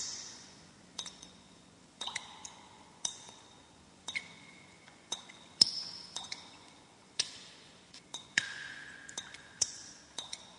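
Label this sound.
plinks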